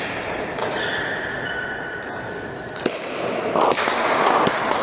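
A table tennis ball ticking sharply several times in the last two seconds, as it bounces on the table, a bat or the floor between points, over a steady hall hum.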